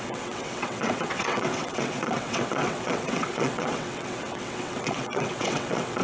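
A block of Gruyère cheese rubbed down a stainless steel box grater, a short rasping stroke repeated about three times a second, starting about half a second in.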